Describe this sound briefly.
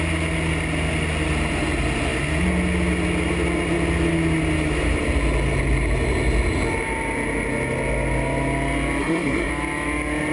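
Vintage race car's engine under racing load, heard from the open cockpit. Its pitch climbs and drops as the car is shifted and driven through corners.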